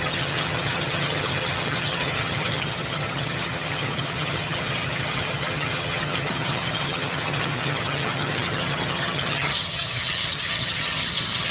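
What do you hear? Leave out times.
Chicken thighs frying in a pan, a steady sizzle and bubble of fat and liquid over a low steady hum.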